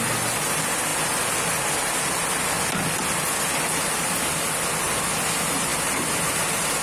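Pot of chicken and vegetable stew boiling: a steady bubbling hiss, with a sharp knock a little over two and a half seconds in and a smaller one just after.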